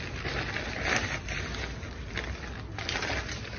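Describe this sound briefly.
A clear plastic bag crinkling and a fabric grill cover rustling as they are handled and unfolded, with irregular crackles throughout.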